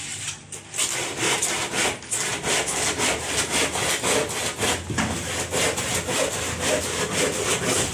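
Hand saw cutting through a wooden board in regular back-and-forth strokes, about two a second, starting about half a second in.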